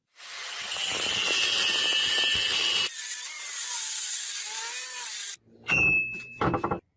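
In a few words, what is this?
angle grinder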